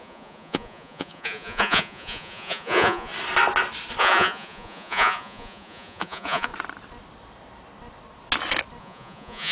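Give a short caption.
Metal phonograph horn being handled.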